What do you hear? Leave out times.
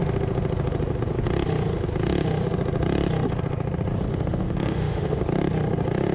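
Mini bike's small engine running at a steady pitch while riding, with brief rattles from the bike several times.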